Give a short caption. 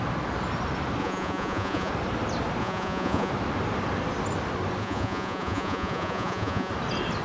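Steady, distant aircraft noise with no rhythm or sudden events.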